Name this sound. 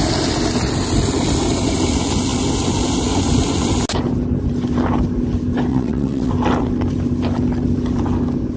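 hose spray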